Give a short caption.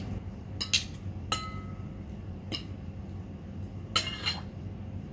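Two metal forks clinking against a ceramic bowl as noodles are tossed and mixed.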